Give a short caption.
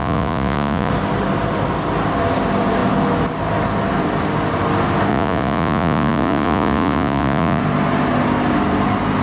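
Diesel locomotive of a miniature railway running steadily alongside the carriage, its engine note echoing in the covered station. After a cut, the train is under way and the carriage's running noise on the track takes over, with quick clicks.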